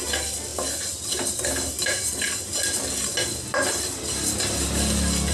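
Flat wooden spatula stirring and scraping coriander seeds, curry leaves and whole spices around a metal kadai, in irregular scrapes with small clicks of seeds against the pan, over a light sizzle from the pan.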